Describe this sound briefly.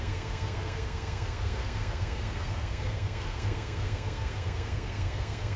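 Steady low rumble of the MV Sea Venture under way at slow speed, with a faint steady hum from its machinery.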